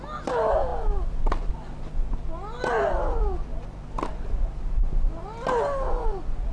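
Tennis rally: six sharp racket-on-ball strikes, roughly one every one and a half seconds, alternating between louder near hits and fainter far ones. The near player's drawn-out grunt, falling in pitch, comes with each of her three hits.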